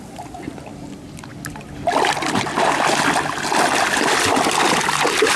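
A small dog splashing as it paddles and wades through shallow water. The splashing starts about one and a half seconds in and goes on, busy and irregular.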